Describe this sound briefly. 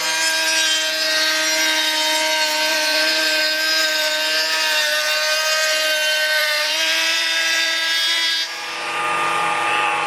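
Router in a router table running at full speed with a high whine, its pitch dipping briefly several times as the roundover bit rounds over the square edges of a particleboard panel.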